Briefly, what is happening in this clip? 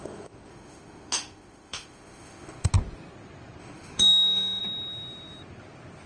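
Metal clicks and clinks from a kerosene heater's parts being handled.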